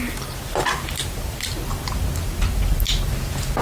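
A person eating: quiet chewing and mouth noises, with a few short sharp clicks spread through.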